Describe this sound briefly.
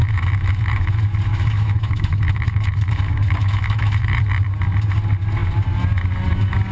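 Rally car engine heard from inside the cabin on a dirt stage, pulling hard with its pitch rising and falling over and over, over a constant rush of tyre and road noise.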